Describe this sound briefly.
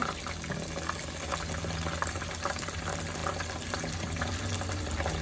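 Battered asparagus and okra deep-frying in a pot of hot oil: a steady bubbling crackle over a low hum.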